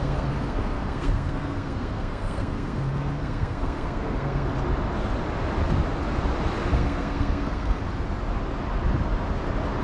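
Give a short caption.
City street traffic: motor vehicles driving past in a steady wash of road noise, with engines briefly humming through it.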